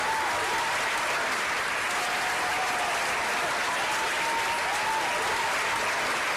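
Crowd applause and cheering, steady and loud, with long drawn-out cheers carried over the clapping.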